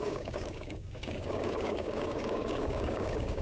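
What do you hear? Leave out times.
Plastic toy truck with a long string of plastic trailers rolling over gravel.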